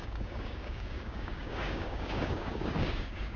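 Wind buffeting the microphone: loud, rumbling noise that swells about one and a half to two and a half seconds in.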